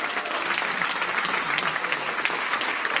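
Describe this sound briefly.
Audience applauding steadily, a dense mass of clapping.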